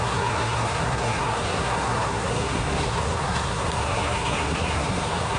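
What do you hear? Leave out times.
Outdoor evening ambience.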